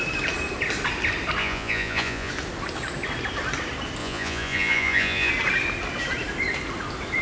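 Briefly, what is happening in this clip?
A group of crimson rosellas chattering.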